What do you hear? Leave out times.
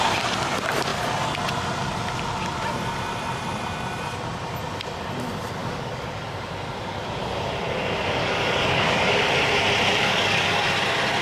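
Road and traffic noise heard from inside a car crawling in a highway jam, with a semi-trailer truck alongside.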